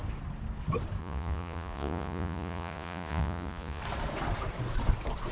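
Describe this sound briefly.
Wind buffeting the microphone as a low, uneven rumble, with a few faint ticks.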